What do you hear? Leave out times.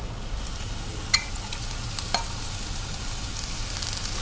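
Sliced onions frying in hot sunflower oil in a frying pan, a steady sizzling hiss. A few sharp clicks break through it.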